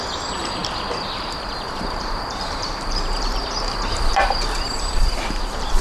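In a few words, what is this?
knife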